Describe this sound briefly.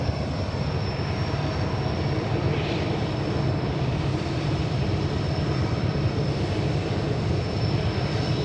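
Freight cars of a Union Pacific manifest train rolling on a curve: a steady rumble of wheels on rail, with thin, high wheel squeals coming and going at several pitches.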